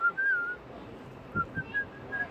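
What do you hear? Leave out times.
A person whistling a tune close to the microphone: a continuous run of short, wavering notes that slide up and down, with a few brief breaks.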